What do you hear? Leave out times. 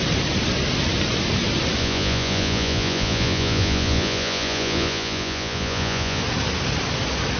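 Fast stream and small waterfalls rushing over rock ledges.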